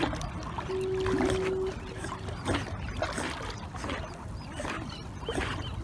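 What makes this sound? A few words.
water splashing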